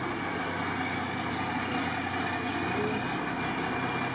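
Mercedes-Benz Unimog's diesel engine running steadily at low revs as the truck pulls slowly out of a garage.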